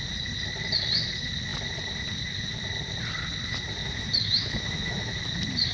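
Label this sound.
insects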